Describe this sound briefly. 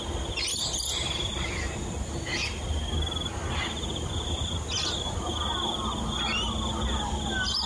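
Outdoor natural ambience: a steady, high-pitched insect drone.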